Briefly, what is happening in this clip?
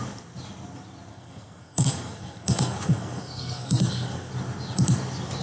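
Computer mouse clicking, about seven sharp separate clicks at irregular intervals, some as quick double clicks.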